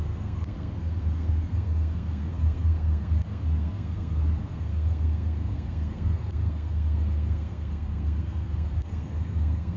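Steady low rumble that wavers in level throughout, with nothing higher-pitched standing out.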